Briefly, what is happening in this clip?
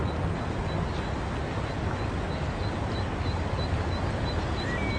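Rural outdoor ambience.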